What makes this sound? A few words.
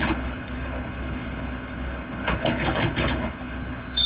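beeper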